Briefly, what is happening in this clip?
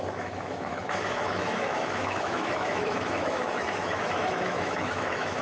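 Cauliflower curry in coconut-milk gravy bubbling as it simmers in a steel pan.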